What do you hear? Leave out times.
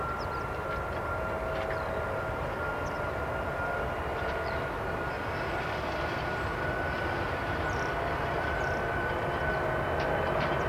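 Jet engines of an Airbus A340-500 (Rolls-Royce Trent 500 turbofans) heard from afar: a steady whine with a low rumble, its pitch creeping slowly upward as it grows gradually louder with the aircraft drawing closer.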